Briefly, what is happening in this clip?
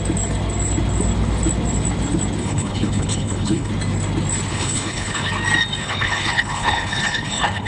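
Vintage cast-iron bandsaw, belt-driven by a portable steam engine, running with a steady low hum.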